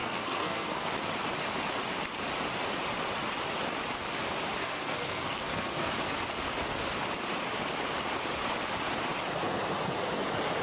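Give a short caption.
Floodwater rushing down a swollen creek in a steady, loud torrent.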